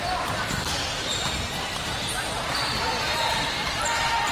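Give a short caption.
Several basketballs bouncing irregularly on a wooden court during warm-ups, echoing in a large hall, under a steady background of crowd chatter.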